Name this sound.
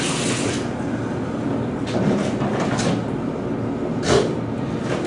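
faucet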